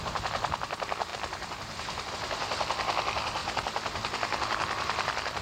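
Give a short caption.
UH-1 Huey helicopter running on the ground with its main rotor turning: a steady, loud engine-and-rotor noise with a rapid, even beat from the blades.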